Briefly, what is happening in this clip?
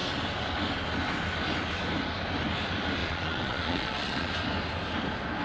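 Diesel-electric freight locomotives rolling past, their diesel engines running with a steady drone.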